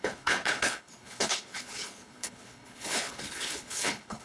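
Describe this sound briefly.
Heavy wooden beam blocks being shifted and handled on a steel workbench: a run of scraping and knocking.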